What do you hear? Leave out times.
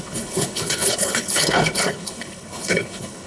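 Knife and fork scraping and tapping against a ceramic plate while cutting through braised pork: a soft, irregular string of scrapes and clinks.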